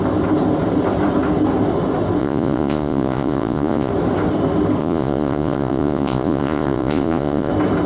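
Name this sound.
tumble dryer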